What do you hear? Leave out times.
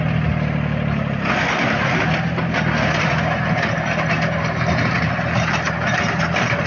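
Small tractor's engine running steadily with a rotavator working in a sugarcane field.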